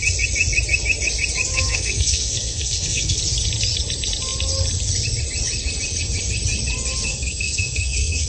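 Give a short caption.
Swiftlets chirping at a swiftlet farm.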